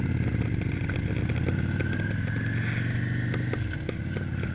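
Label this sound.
motorcycle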